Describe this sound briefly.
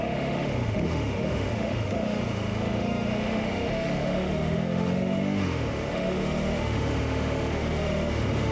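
Yamaha 450 dirt bike's single-cylinder four-stroke engine running while being ridden.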